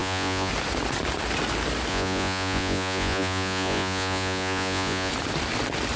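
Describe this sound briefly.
Steady rain falling on dense tropical foliage and wet paving, with frequent sharp taps of single drops landing close by.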